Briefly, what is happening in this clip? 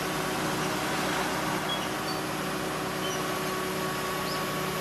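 Engine of a truck-mounted crane running steadily.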